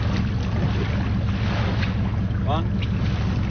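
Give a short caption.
Steady low mechanical hum of an idling tow-vehicle engine.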